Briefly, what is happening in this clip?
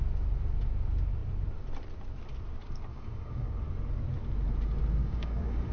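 Truck's diesel engine running with a steady low rumble.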